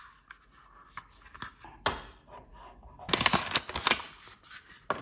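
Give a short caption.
Hands handling a small plastic gel nail lamp and packaging boxes: a few sharp taps and clicks.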